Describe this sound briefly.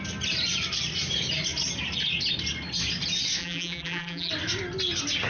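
A flock of caged budgerigars and other small parrots chirping and chattering together, a dense, continuous stream of quick high chirps.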